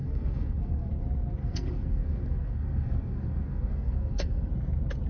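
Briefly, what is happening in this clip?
Steady low rumble of a car idling, heard from inside the cabin, with a few short sharp clicks scattered through it.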